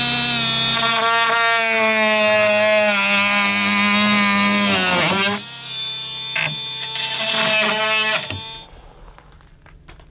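Ridgid cordless oscillating multi-tool running with a steady high hum as it cuts engineered-wood lap siding. It winds down about five seconds in, then runs again briefly before stopping near the end.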